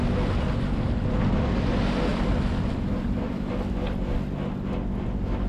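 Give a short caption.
Wind buffeting the microphone over the rush of water past a sailboat's hull, with a low steady hum underneath.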